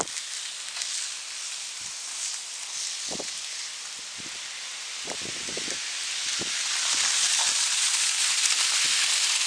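A steady hiss of car tyres on slush, swelling in the second half as the car comes past on the snow-covered road. A few dull low thumps stand out earlier.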